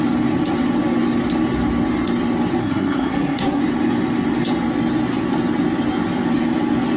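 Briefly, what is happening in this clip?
Foxweld TIG 183 DC Pulse welding inverter switched on and idling, its cooling fan running with a steady hum and a low tone.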